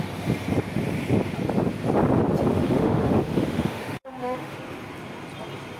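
Bus and street traffic noise heard from the open upper deck of a moving tour bus, growing loudest in the middle. It cuts off abruptly at an edit, leaving a quieter street background with faint voices.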